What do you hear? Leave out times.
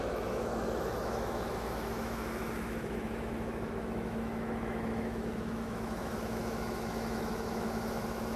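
Road traffic with a steady engine hum underneath, an unbroken low drone with the wash of passing vehicles swelling and fading over it.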